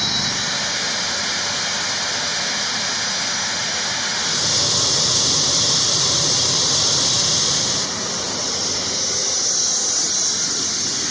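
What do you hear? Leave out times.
Flight-line machinery running steadily.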